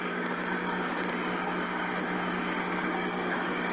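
Electric stand mixer running steadily with its twin beaters turning through batter in a glass bowl, giving an even motor hum.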